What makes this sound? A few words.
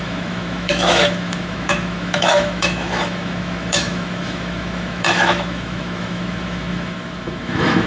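cutlery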